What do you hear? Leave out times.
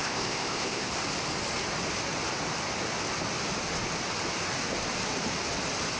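Muddy floodwater rushing down a street in a fast torrent, a loud, steady rush of water.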